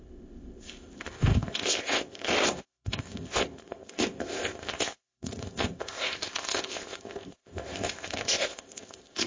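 Hands squeezing, stretching and poking a large lump of glossy slime: sticky crackling and squelching with small pops of trapped air, in clusters broken by three brief gaps of silence.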